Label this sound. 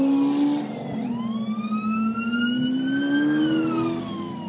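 siren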